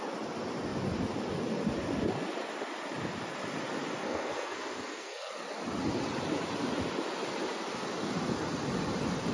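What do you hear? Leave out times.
River water rushing, heard close up as a loud, steady noise. Low rumbles come and go.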